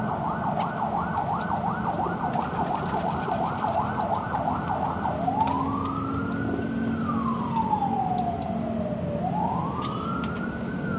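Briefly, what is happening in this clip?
Emergency vehicle siren.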